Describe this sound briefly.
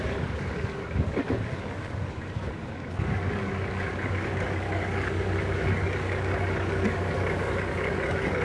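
Toyota Land Cruiser SUV driving past on a dirt road, its engine and tyres growing louder as it comes close and easing off as it moves away.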